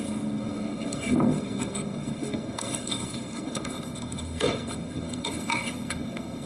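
Metal parts of a Type 81 rifle's trigger group being worked by hand: a soft scrape, then light ticks, then one sharp metallic click about two-thirds of the way through as the locking plate is pushed down over the trigger pin and snaps into place, followed by a couple of smaller clicks.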